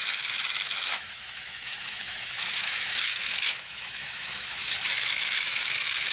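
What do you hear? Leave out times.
Battery-powered Thomas TrackMaster toy engine running steadily along plastic track.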